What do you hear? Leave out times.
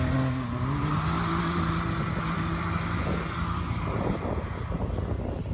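Can-Am Maverick X3's turbocharged three-cylinder engine revving up as the side-by-side accelerates away across sand.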